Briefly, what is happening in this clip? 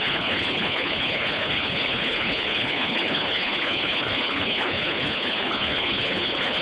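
Steady, loud engine drone and rushing air inside a small airplane's cabin in flight.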